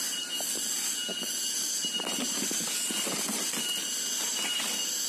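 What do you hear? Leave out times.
A steady, high-pitched chorus of insects.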